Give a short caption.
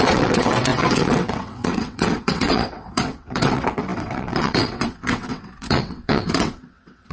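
Beyblade spinning tops clashing and clattering in a plastic stadium as one top bursts and its parts scatter.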